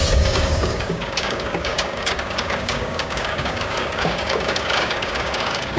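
Electric stage-curtain motor running, with the curtain sliding along its track; the rumble and swish die away about half a second in, leaving a faint hum and scattered light clicks.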